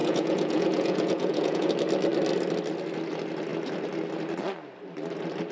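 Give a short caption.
A pair of nitrous-injected Pro Nitrous drag-racing motorcycles. Their engines are held at high revs through a tire-smoking burnout.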